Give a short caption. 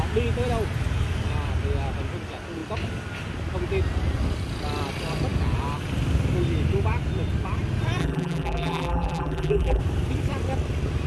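Steady low rumble of road, engine and wind noise from a vehicle moving through city street traffic.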